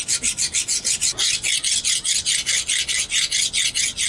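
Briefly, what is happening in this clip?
Scraping and rubbing of a hand-held abrasive on the workpiece.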